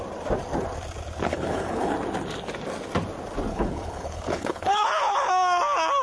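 Skateboard wheels rolling on rough asphalt, with several sharp clacks of the board. Near the end, a wavering, pitched vocal cry.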